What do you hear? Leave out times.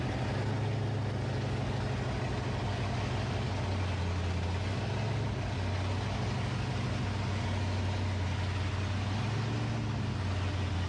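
Freshly built Ford 351 Cleveland V8 with a Comp Thumper camshaft running steadily through its camshaft break-in, its note wavering slightly with an uneven, lumpy beat.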